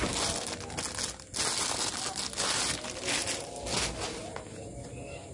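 Packaging crinkling and rustling in repeated bursts as it is handled and opened, with one sharper crackle about four seconds in; the rustling eases off near the end.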